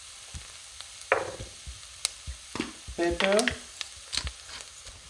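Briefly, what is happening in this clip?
Sliced onions sizzling gently in melted butter in an enamelled cast-iron stew pot: a soft steady hiss with scattered pops and clicks. The onions are translucent and are cooking on a moderate flame on their way to caramelizing.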